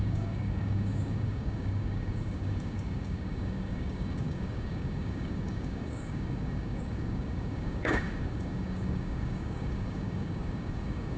Leuven, Belgique - Distant bells
Distant bells from the Heverlee church, two trains, a lot of acorns falling and bicycles circulating on it.